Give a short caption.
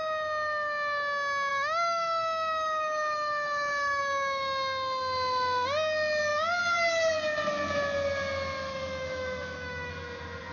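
Siren of a 1995 Seagrave Marauder fire engine responding.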